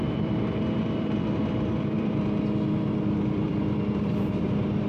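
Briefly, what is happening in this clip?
MAN NL 273 T3 LPG city bus's gas engine running steadily, with a hum of several steady tones.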